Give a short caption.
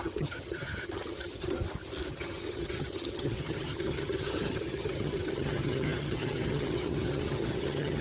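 Wind buffeting the microphone of a handlebar-mounted camera on a moving bicycle, with rumble and short knocks from the bike rolling over a rough path.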